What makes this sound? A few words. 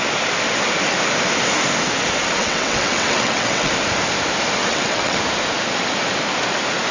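ocean surf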